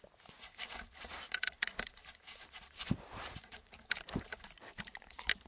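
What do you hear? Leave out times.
An animal close to a trail camera's microphone, crunching and rustling in irregular bursts with sharp clicks.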